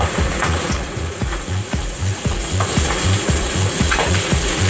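Sea bass fillets frying skin side down in a hot non-stick pan, a steady sizzle, with a few light taps and scrapes of a wooden spatula on the pan. A low pulsing hum, about two pulses a second, runs underneath.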